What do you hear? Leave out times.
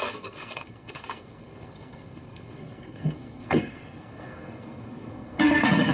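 Stainless steel pots clinking as a small pot is lowered into a large stock pot.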